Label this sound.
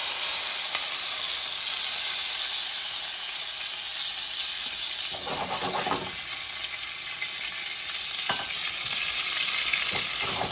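frying chicken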